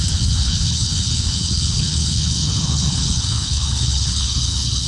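Steady, faint chorus of insects chirping in a high even drone, with a low rumble underneath.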